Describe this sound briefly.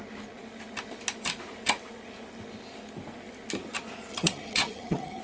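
Fine-toothed hand saw cutting a thin strip of dark hardwood.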